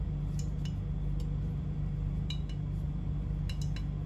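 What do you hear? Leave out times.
Light, irregular clinks and taps of fingers and tofu cubes against a ceramic bowl while the tofu is turned in flour, over a steady low hum.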